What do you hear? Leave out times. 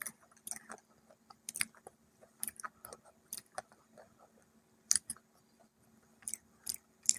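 Close-up crunching and chewing of a wet white slate bar.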